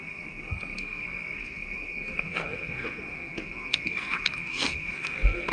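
A steady, high-pitched chorus of night insects, with a few light clicks and crunches in the second half from someone eating barbecued pork ribs off a paper plate.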